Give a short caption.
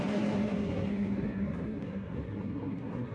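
A road vehicle passing by.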